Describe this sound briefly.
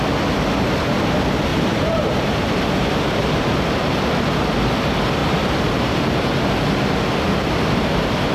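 Underground waterfall inside a cave, pouring onto rock and over a person sitting beneath it: a loud, steady rush of falling water.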